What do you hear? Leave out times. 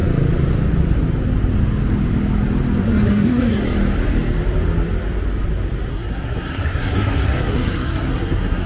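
Busy street traffic of motorbikes and cars running past, with a steady rumble.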